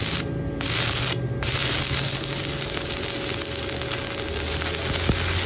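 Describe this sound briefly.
Stick-welding arc from an E6013 electrode on iron rod, crackling and sizzling steadily as the bead is laid.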